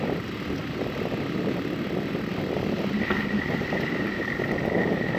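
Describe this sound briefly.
Bicycle rolling along a dirt forest road, with tyre rumble and wind buffeting the rider's camera microphone.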